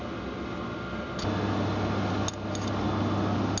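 A few light metallic clicks from micrometers and a setting standard being handled, over a steady machine-shop hum; a low hum steps up about a third of the way in and stays on.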